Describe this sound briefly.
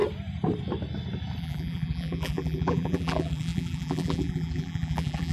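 An engine runs steadily with a low, rapidly pulsing rumble, while irregular sharp knocks and thumps sound over it, as clay is thrown into wooden brick moulds and handled.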